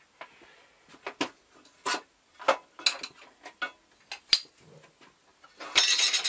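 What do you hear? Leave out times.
Bar clamps being loosened and lifted off a steel table saw fence and handled: scattered metallic clicks and clanks.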